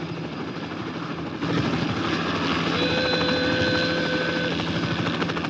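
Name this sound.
helicopter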